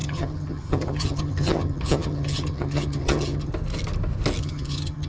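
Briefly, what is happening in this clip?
Hand ratchet clicking in short, irregular runs as a bolt on a truck's disc brake chamber is tightened, over a steady low rumble.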